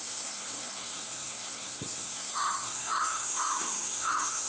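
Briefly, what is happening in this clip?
A crow cawing.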